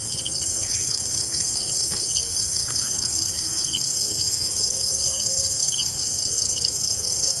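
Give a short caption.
Steady chorus of insects at dusk, a high, evenly pulsing trill.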